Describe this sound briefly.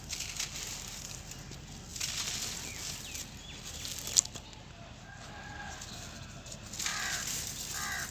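Dry sand-cement lumps crunching and crumbling between fingers, the loose grit trickling down in gritty bursts.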